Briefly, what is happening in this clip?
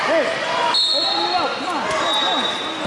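Wrestling shoes squeaking on the mat: many short squeaks that rise and fall in pitch, over crowd chatter.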